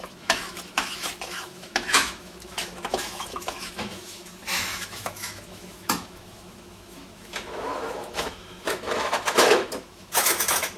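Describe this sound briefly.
A metal spoon stirring a thick spinach sauce in a stainless steel pot.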